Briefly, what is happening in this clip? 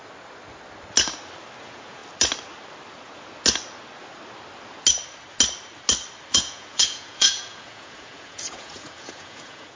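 Hammer blows on a steel punch driven into a hot steel bar on a stone anvil, each one a sharp ringing metallic clink.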